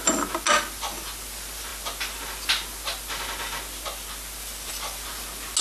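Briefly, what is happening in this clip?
Scattered metallic clinks and taps as small steel parts, a shaft and gear wheel, are handled and fitted in a lathe's four-jaw chuck.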